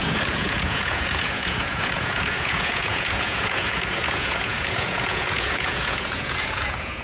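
Model trains running on a layout: a model steam locomotive and its passenger coaches rolling along the track, giving a dense, irregular patter of small clicks and rattles from the wheels on the rails.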